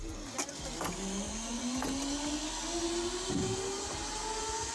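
Zipline trolley running along a steel cable: a few sharp clicks early, then a whine that rises slowly and steadily in pitch as the rider picks up speed.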